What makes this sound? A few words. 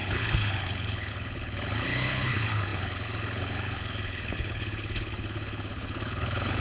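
ATV engine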